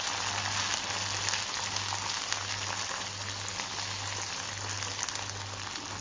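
Boiling sugar caramel sizzling and crackling steadily as a large spoonful of butter melts into it, stirred quickly with a wooden spoon in a stainless steel pot.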